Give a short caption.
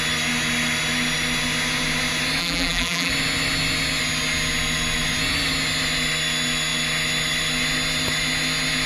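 10-inch FPV quadcopter's electric motors and propellers whining in flight, their pitch wavering up and down with throttle, over a steady lower hum.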